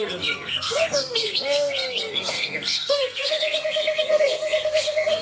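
Several caged green leafbirds (cucak ijo) singing at once, a dense run of quick high chirps and twitters. A lower, wavering note arches up and down, then is held for about two seconds in the middle.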